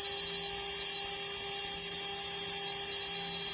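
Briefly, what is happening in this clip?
High-speed CNC spindle whining steadily as a small end mill cuts through a carbon fiber sheet under a stream of water.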